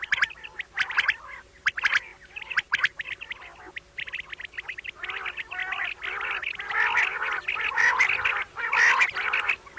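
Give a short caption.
Common quail calling: a dense, continuous chorus of short, rapid, overlapping chirping calls, as used in a recording to lure quail.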